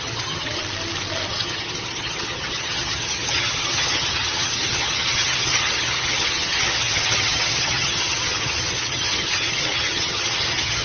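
Paneer, green capsicum and onion sizzling in a hot frying pan as they are stirred with a spatula, a steady hiss that grows a little louder about three seconds in.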